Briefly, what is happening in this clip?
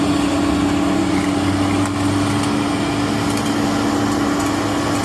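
Al-Jon 580 car logger's engine and hydraulics running steadily under load as the baler's lid compresses a car.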